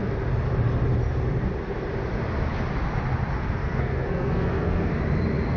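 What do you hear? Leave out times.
Steady rumble of road traffic and wind heard from high above a busy road.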